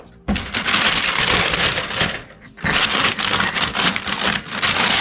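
Thin tissue paper wrapping being handled and folded back by hand, rustling and crinkling in two long stretches with a short pause about halfway.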